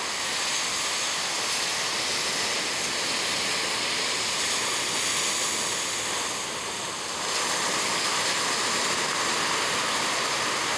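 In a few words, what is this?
surf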